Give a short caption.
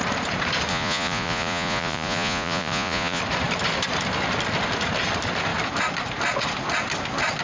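Vintage stationary engines running, one after another. First a hit-and-miss engine driving a water pump.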